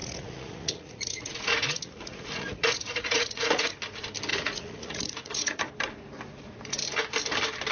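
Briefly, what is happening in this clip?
Steel tie-down chains and a chain binder being worked on an aluminium trailer deck: links clinking and rattling, with runs of quick, regular clicks as the binder is worked.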